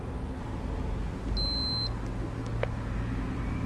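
Braun wrist blood pressure monitor giving one steady high beep, about half a second long, a little over one and a half seconds in, signalling that the measurement is finished; a faint click follows about a second later.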